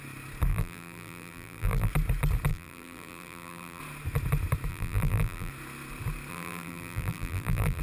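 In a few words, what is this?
ATV engine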